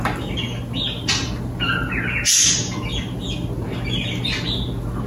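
Metal serving utensil scraping and clinking against a ceramic baking dish and plate as a piece of lasagna is lifted out, with short squeaky chirps and a sharp clink about two seconds in, then a smaller clink near the end.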